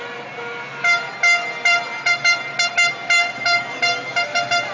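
Horns honking in short repeated blasts, about two to three a second, over a held horn tone that sounds alone for the first second.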